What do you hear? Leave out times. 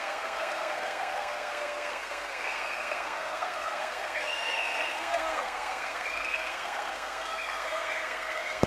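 Concert hall audience applauding steadily.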